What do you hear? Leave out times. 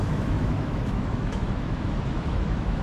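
City street traffic: a steady rumble of cars on the road.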